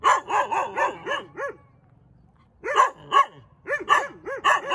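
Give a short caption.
Dog barking in quick bursts of several barks each, with short pauses between the bursts.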